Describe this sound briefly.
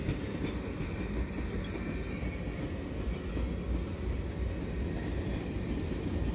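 Mixed freight train's cars rolling steadily past on the near track: a continuous rumble of steel wheels on rail, with quick repeated clicks of the wheels over the rail joints.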